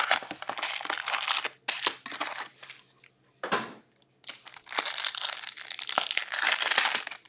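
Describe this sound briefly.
Cardboard card box and foil card packs being handled and opened, crinkling and rustling in three long bursts.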